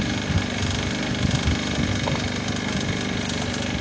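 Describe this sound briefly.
Engine on a fishing boat running steadily with an even low hum.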